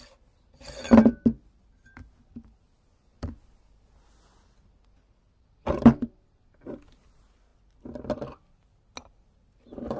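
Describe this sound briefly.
Metal parts of a hand-cranked meat grinder clanking and clinking as it is taken apart, its perforated plate off and the auger being pulled from the barrel. A handful of separate knocks.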